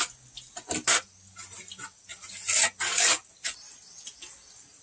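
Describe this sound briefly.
Bricks and cement mortar being scraped and rubbed as bricks are laid. About half a dozen short, rough scrapes come in a loose run.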